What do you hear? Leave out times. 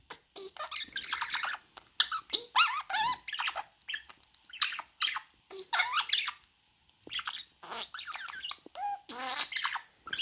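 Budgerigar chattering and warbling: a long run of quick high chirps, clicks and squeaks with short pauses between phrases.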